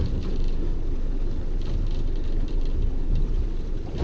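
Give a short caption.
Steady low rumble of wind and water around a small boat lying at anchor, with a few knocks on the boat.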